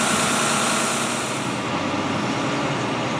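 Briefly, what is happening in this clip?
Flatbed tow truck backing up, its engine running.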